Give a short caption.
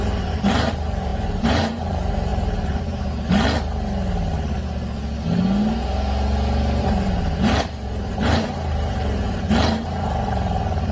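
Mercedes-Benz X166 GLS500's twin-turbo V8 revved through a valved cat-back exhaust with a sport resonator, valves open.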